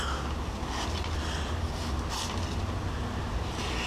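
Carbon-steel Mora knife blade being stropped on a leather strop with stropping compound: a few soft swishing strokes a second or two apart, the edge trailing, the final honing stage after the diamond stones.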